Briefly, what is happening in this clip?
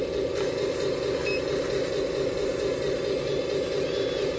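Small electric motor and pump of an RC model excavator running with a steady, even hum while the machine digs.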